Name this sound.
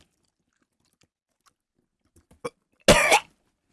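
coughing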